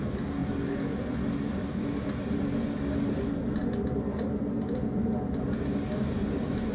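Heritage railway train running along the line, heard from inside the carriage: a steady rumble of wheels on rail, with a few light clicks about halfway through.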